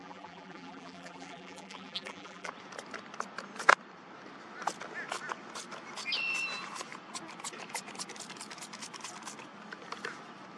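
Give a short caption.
Irregular clicks, taps and rustling of someone handling gear at close range: digging out and working a nearly empty bug spray bottle.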